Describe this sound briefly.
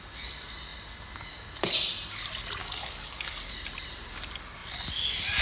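Water splashing and sloshing in a plastic tub as a shoebill plunges its bill in to seize a dead rainbow trout.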